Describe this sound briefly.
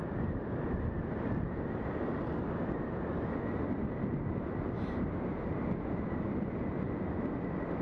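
Aprilia SXR 160 scooter riding at a steady speed: a constant rush of wind and road noise with the single-cylinder engine running underneath, and a thin steady whine through it.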